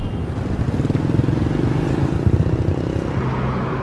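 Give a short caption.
A small Kia hatchback's engine running at low speed as the car drives up and pulls to a stop.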